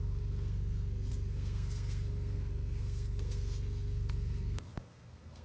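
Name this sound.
machine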